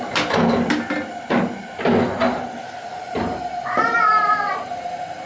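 A cat meows once, about three and a half seconds in. Several sharp knocks and thuds come before and after it.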